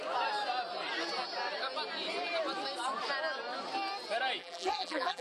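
A crowd of many people talking at once, their voices overlapping without a break.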